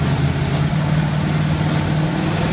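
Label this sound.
boat engine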